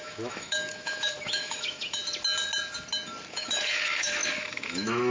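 A metal bell on a cow's neck clanking over and over as the cow moves, each clank ringing on a few steady tones. Near the end the cow starts a low moo.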